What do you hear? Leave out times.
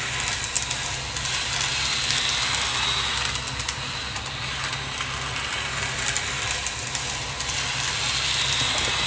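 A model tram running round a small diorama track.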